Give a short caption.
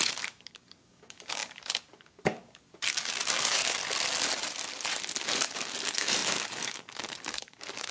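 Clear plastic bags of Lego Technic pieces crinkling as they are handled and lifted out of the box, in irregular bursts with short pauses.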